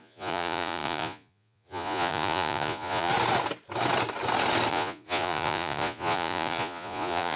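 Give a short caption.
Electric sewing machine stitching in about seven short runs with brief stops between them, sewing back and forth over a mask's elastic ear loop to fix it firmly. Light handling clicks before and after the stitching.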